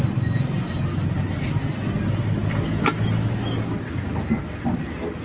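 A steady low engine-like hum runs in the background and fades after about four seconds, with one sharp click about three seconds in and a few lighter knocks near the end.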